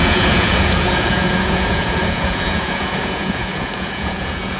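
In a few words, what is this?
freight train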